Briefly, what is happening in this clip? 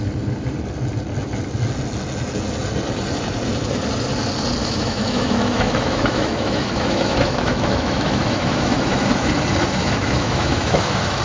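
OO-gauge model diesel locomotive and coaches running along the track: a steady whirr of the electric motor with the rattle of wheels on the rails.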